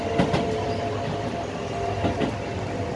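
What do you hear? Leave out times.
Running noise inside a moving Keikyu 1500-series train car, with its ceiling Mitsubishi Linedelia fan running.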